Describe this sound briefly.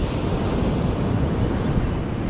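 Ocean surf breaking and washing up the beach, with wind buffeting the microphone in a steady low rumble.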